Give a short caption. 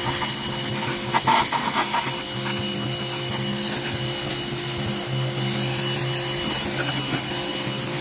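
Greenworks pressure washer running steadily, a constant motor-and-pump whine over the hiss of the water jet spraying the pickup's wheel and body.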